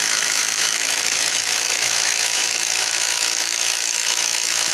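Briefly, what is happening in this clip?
Kobalt compact cordless impact wrench hammering steadily without a break, its rapid impacts driving a long lag screw into a wooden log.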